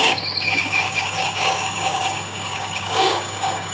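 Myford lathe running, its cutting tool scraping and grating in a brass workpiece over a steady motor hum, with louder swells just after the start and about three seconds in. The harsh noise goes with a slight wobble in the work.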